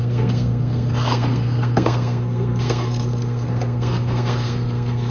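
Light rubbing and small clicks of a thin cable and plastic parts being handled as the cable is fed through a hole in a TV's plastic back panel, over a steady low hum.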